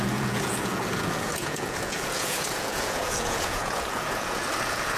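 An old four-wheel-drive's engine running at low speed as it crawls over loose rocks, tyres crunching on stones, with a few sharp knocks a little under one and a half seconds in, heard from inside the cab.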